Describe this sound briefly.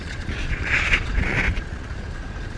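Hooked Papuan black bass thrashing and splashing at the water's surface beside the boat as it is held for landing.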